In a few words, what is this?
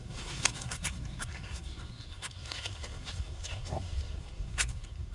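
forest litter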